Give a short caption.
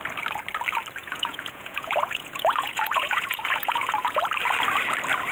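Stream water splashing and dripping around a dip net, with wet leaves and weeds crackling in the mesh as gloved hands sort through the catch. The sound comes in irregular bursts of rustling and splashing.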